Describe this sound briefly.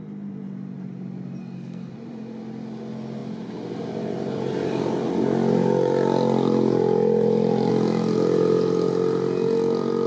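A passing engine's drone.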